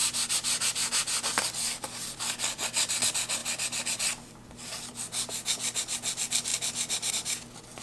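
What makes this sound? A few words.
sanding block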